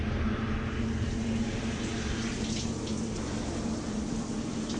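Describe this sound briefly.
Shaving, a razor rasping over beard stubble.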